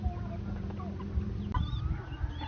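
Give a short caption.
Poultry clucking and calling in short wavering notes, with three sharp knocks spread through.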